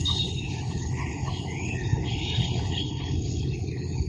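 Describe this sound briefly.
Riverbank ambience: insects, crickets by their sound, keep up a steady high drone, with a few short bird chirps and a low steady rumble underneath.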